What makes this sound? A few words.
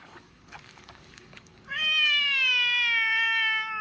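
cat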